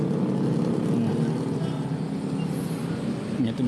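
Diesel engine of a standing passenger train idling steadily, a low hum.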